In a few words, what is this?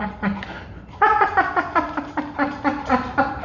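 laughter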